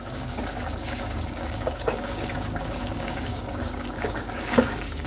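Chicken keema and peas gravy simmering in a kadai with faint steady bubbling, with a few light clicks as a spatula stirs it.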